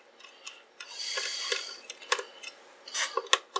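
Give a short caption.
Small screwdriver turning the captive screws out of the back of an analog multimeter's case: scattered small clicks and ticks.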